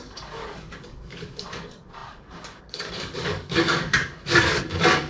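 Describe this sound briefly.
Workshop tool and handling noise.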